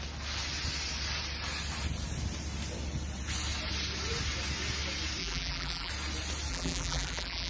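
Steady, loud hissing rush from welding and cutting work on a ship's steel hull, over a steady low hum.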